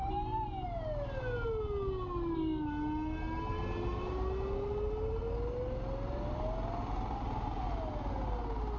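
Ambulance siren on a slow wail, its pitch falling for a couple of seconds, climbing for about five, then falling again near the end, over the low rumble of traffic.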